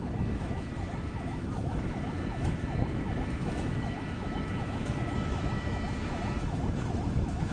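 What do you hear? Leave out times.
A fast, repeating warbling siren over a loud low rumble.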